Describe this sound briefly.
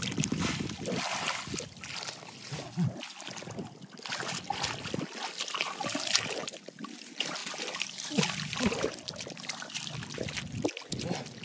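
Splashing and sloshing in shallow muddy water as hands grab at stranded fish and the fish thrash, in irregular bursts.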